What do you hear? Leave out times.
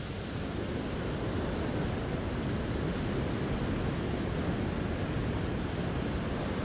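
Big ocean waves breaking and crashing onto a rock ledge, with white water washing steadily across the rock.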